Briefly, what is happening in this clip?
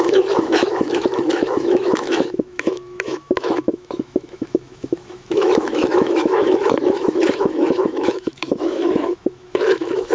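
Wooden spoon stirring and scraping around a metal cauldron of onions frying in fat, in three spells with short pauses, with sharp clicks of the spoon against the pot.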